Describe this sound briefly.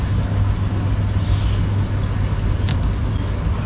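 A few light clicks and knocks of small plastic betta fish containers being handled and set back in place, over a steady low background hum and rumble.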